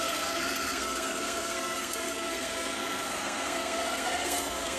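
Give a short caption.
Electric motor and gear drive of a scale RC crawler truck whining steadily, its pitch shifting slightly with the throttle.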